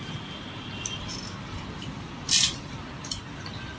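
Soft, wet eating sounds: fingers mixing rice and chicken curry on a plate, with small clicks and one short, sharp smack about two and a half seconds in.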